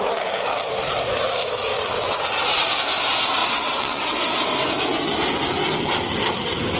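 F-22 Raptor's twin Pratt & Whitney F119 jet engines running loud as the fighter flies past, loudest about two and a half to three and a half seconds in when it is closest, with the pitch sliding down as it moves away.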